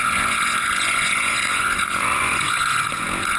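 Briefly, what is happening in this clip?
Sport quad's engine running hard under throttle on a dirt motocross track, rising and falling as the rider works the throttle, heard through a camera mounted on the machine along with wind rush.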